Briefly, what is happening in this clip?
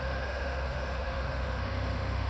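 Massey Ferguson 355 Turbo tractor's diesel engine running steadily under load as it pulls a disc plough through the soil.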